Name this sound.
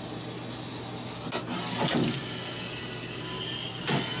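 laserdisc player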